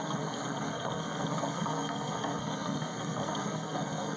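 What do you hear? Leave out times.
Metal lathe running steadily, its chuck spinning as a turning tool cuts a brass bushing, with a few faint ticks over the even machine drone.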